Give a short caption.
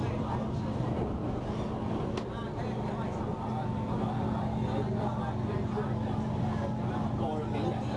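MTR K-train running at speed, heard from inside the car: a steady rumble of wheels on track with a constant low hum from the traction equipment. Voices murmur faintly over it.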